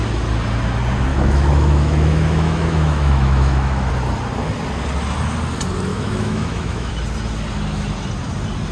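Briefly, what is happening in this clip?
Street traffic: the engines of passing motor vehicles over a steady road rumble.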